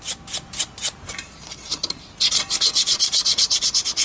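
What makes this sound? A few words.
brush scrubbing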